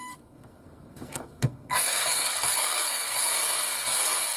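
Arrma Granite Grom RC truck's electric motor and gear drivetrain whirring for about three seconds, its wheels spinning freely off the ground under throttle, starting about two seconds in. Just before that, the speed controller's steady power-on beep ends right at the start, followed by a few light clicks.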